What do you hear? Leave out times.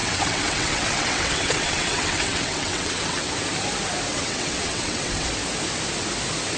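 Waterfall pouring down rocks: a steady, even rush of water that starts abruptly a moment in.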